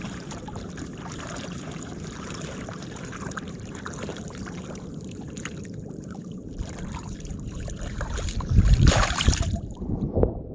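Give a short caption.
Sea water lapping and sloshing against the hull of a small wooden outrigger boat.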